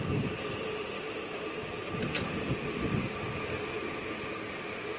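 Outdoor wind rumbling on the microphone in uneven gusts, over a steady faint hiss and thin high whine, with a single sharp click about two and a half seconds in.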